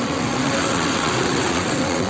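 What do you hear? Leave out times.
Diesel engine of a Mercedes-Benz Axor tanker truck running close by, mixed with road noise.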